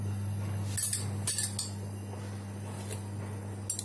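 A spoon clinking against a dish several times as soup is served and tasted: a cluster of sharp clinks about a second in and another near the end, over a steady low hum.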